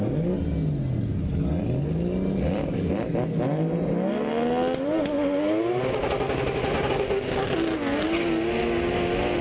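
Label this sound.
car engine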